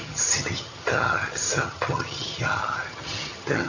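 A man's low, breathy, half-whispered voice in short broken phrases, with sharp hissing 's' sounds about half a second in and again at about one and a half seconds.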